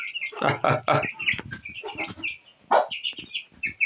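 Chicks peeping in a run of short, high chirps, with a hen's single lower cluck about three seconds in. A man's laughter trails off in the first second.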